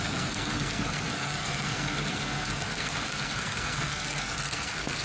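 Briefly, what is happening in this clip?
Märklin H0 model trains running on tinplate M track: a steady mechanical clatter and whir of wheels on the metal rails and the locomotives' motors.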